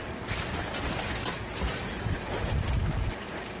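LEGO set boxes being handled and shuffled: a handful of short cardboard knocks and rustles, the sharpest about one and a half seconds in.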